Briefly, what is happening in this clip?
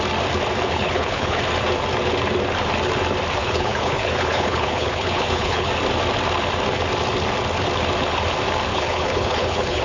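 Steady rushing of water draining through two roof drain outlets and down their pipes on a drainage test rig, with a steady machine hum underneath. The larger DN 100 gravity outlet draws air in with the water, while the DN 50 siphonic outlet runs full with water only.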